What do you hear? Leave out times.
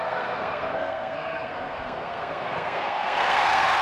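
Football stadium crowd.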